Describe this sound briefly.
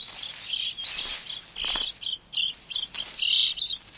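Pied flycatcher nestlings begging at the nest.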